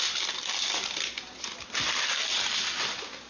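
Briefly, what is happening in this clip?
Trading cards being handled and sorted into stacks, with the crinkle of a foil card-pack wrapper.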